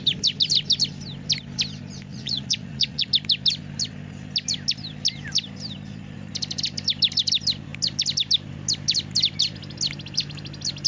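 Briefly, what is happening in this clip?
Bar-winged prinia (ciblek) singing: quick high chirps run together in short rattling phrases, one after another with brief pauses.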